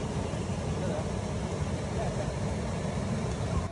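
Creek water rushing over shallow rock ledges, a steady rush that cuts off abruptly near the end.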